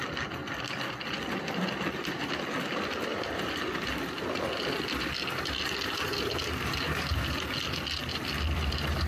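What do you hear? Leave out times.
Roundhouse 0-6-0 battery-electric 16mm-scale model locomotive running steadily with a train of tipper wagons, heard close up from a wagon in the train: a steady motor hum and wheel rumble on the track with scattered sharp clicks. The owner apologises for the loco's noise, which he puts down to its radio-control car speed controller.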